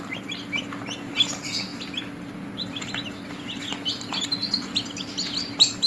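A brood of newly hatched chicken chicks peeping: many short, high chirps overlapping, busiest near the end, over a faint steady low hum.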